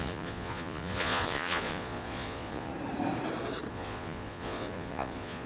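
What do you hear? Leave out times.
Pen and highlighter on workbook paper.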